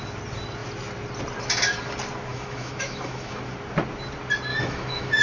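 Steel scaffold tubes and fittings being handled while the scaffolding comes down: a few sharp metal knocks over a steady low hum, with a short high squeal near the end.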